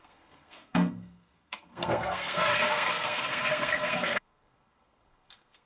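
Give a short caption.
Crinkling and rustling as a pregnancy test's cardboard box and foil wrapper are opened and torn.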